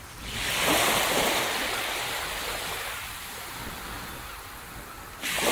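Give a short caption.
Small waves breaking and washing up on a beach.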